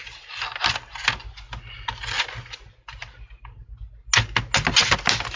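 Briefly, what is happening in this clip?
Plastic bottom cover of an Acer Predator Helios 300 laptop being pressed back onto the chassis by hand: scattered clicks and snaps as its clips catch.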